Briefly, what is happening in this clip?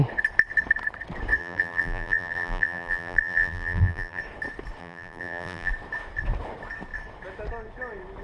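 Footsteps and crackling brush as someone pushes quickly through dense forest undergrowth, with irregular knocks and snaps.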